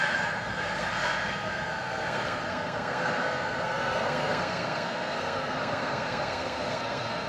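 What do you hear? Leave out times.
F-35A Lightning II's F135 turbofan running on the ground: a steady high jet whine over a broad rush.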